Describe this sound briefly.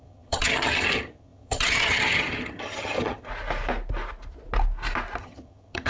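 Hard plastic toy pieces being handled: a few light clicks.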